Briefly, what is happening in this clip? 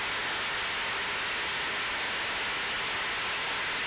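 RF-4E Phantom's General Electric J79 turbojet engines running on the ground, heard close behind the exhaust nozzles: a steady, very loud rushing noise that overloads the recording.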